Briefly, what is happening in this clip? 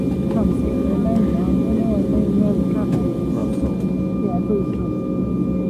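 Steady cabin noise of an Embraer 195 jet airliner heard from inside the cabin: its twin turbofan engines give an even rush with a constant low hum and fainter whines over it.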